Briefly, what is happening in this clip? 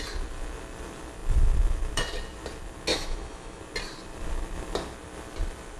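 Metal wok ladle scraping and clinking against a wok as baby corn and Chinese broccoli are stir-fried in a cornstarch-thickened sauce.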